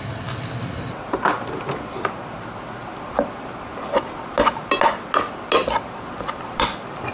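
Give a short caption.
Kitchen dishes and utensils being handled.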